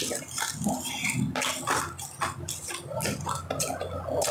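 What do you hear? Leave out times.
Close-up mouth sounds of someone eating refrozen powdery ice: irregular sharp crunches as the ice is bitten and chewed, with wet, squishy mouth sounds between them.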